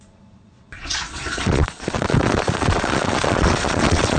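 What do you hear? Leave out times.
Beko dishwasher: scattered clicks and knocks as it is closed and its control buttons are pressed.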